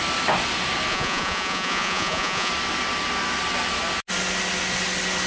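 Haas VF-4SS vertical machining center running, a steady whirring hiss with faint high whines. It cuts out for an instant about three and a half seconds in and resumes with a lower hum added.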